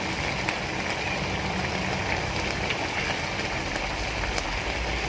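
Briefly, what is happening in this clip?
Squid cooking in its own juices in a wok: a steady, even sizzling hiss, with a few faint ticks.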